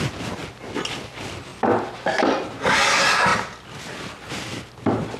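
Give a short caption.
Hand plane shaving wood to plane the cleat flush with the cabinet box, a couple of short hissing strokes, with a few sharp knocks of tool on wood in between.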